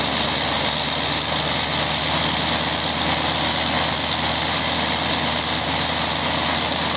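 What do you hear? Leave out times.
80 hp Le Rhône World War I rotary engine of a Sopwith Pup running on the ground.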